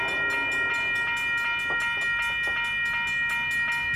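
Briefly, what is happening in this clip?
Union Pacific locomotive's air horn sounding several long blasts as the train approaches and passes, the pitch dropping as it goes by, over the rumble of the train.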